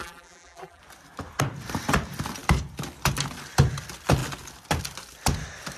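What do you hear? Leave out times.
Hammer blows knocking old plaster off a wall of wooden lath, with plaster cracking and chunks crumbling down.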